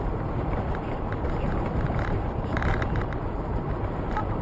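Car driving at about 75–80 km/h on a rough, patched asphalt road, heard inside the cabin: steady tyre and engine rumble, with a few light knocks and rattles as the car goes over the bumps.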